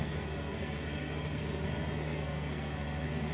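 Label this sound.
tractor engine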